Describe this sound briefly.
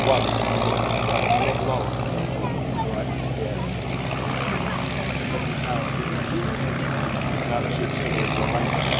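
Piston engines of two vintage biplanes flying past together: a Blackburn B-2 with its four-cylinder de Havilland Gipsy Major I, and a de Havilland DH60X Moth.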